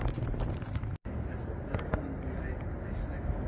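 Wind rumbling on the microphone outdoors, a steady low noise without distinct events, broken by a split-second dropout a little over half a second in; a man's voice begins at the very end.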